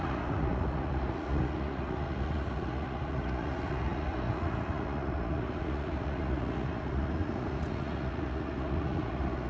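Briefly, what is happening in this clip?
Steady drone from an Airbus A340-600 on the ground as it is towed slowly by a tug, with a faint steady whine, at an even level and with no sudden events. Low wind rumble on the microphone.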